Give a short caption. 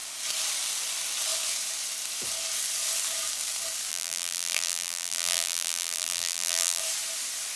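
Finely chopped shallot frying in olive oil in a cast-iron skillet, stirred with a silicone spatula: a steady hissing sizzle.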